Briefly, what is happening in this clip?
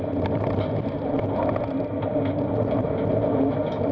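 Subaru Impreza's flat-four boxer engine under hard driving on a gravel slalom course, heard from inside the car: the revs climb and fall back again and again as it accelerates, shifts and brakes between gates. Loose gravel ticks and clatters against the body.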